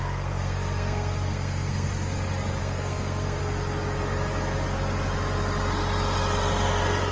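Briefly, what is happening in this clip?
Tractor engine running steadily under a broad hiss from the rotating cleaning brush and water spray scrubbing solar panels.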